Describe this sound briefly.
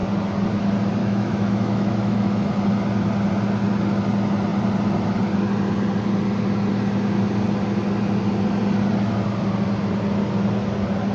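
Steady machine hum: a constant low drone with an even hiss over it, unchanging throughout.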